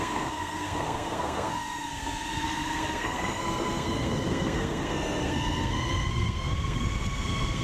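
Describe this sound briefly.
Brushless motors and propellers of a 150mm FPV quadcopter in flight, heard from on board: a loud, steady high-pitched whine that bends up and down slightly as the throttle changes, over a rushing wind and prop-wash noise.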